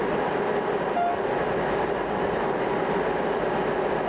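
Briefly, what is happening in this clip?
Passenger train of double-deck coaches, hauled by a CFR Class 41 electric locomotive, rolling past close by with loud wheel-on-rail noise and clickety-clack.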